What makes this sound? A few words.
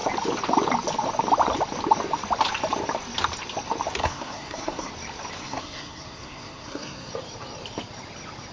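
water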